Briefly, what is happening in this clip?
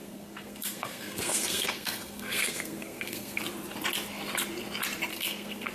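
Close-miked eating: a person biting and chewing corn on the cob drenched in buttery sauce, with wet mouth clicks and smacks at irregular moments throughout.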